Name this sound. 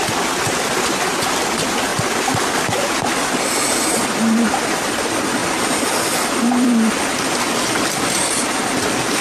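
fire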